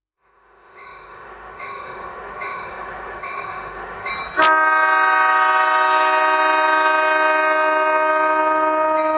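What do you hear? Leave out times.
BNSF diesel locomotive's multi-chime air horn sounding two long blasts.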